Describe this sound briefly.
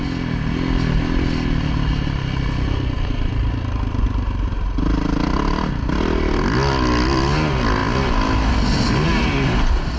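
Motocross bike engine at racing speed, revving up and dropping back again and again as the rider shifts gears and rolls off the throttle, with a rushing noise under it.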